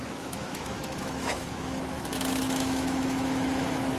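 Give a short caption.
Passenger train of ex-JR 24-series coaches creeping over a wooden trestle viaduct, its wheels and bogies rattling on the rails.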